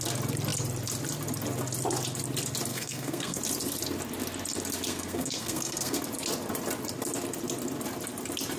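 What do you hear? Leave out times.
Kitchen tap running steadily into a stainless steel sink, the stream splashing irregularly over hands that rub and rinse raw meat under it.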